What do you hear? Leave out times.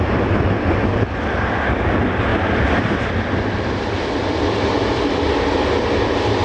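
Passenger train running along the track: a steady rumble of coach wheels and running gear on the rails.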